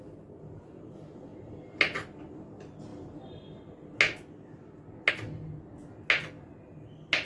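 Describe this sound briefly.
Kitchen knife slicing a peeled banana into rounds on a wooden chopping board.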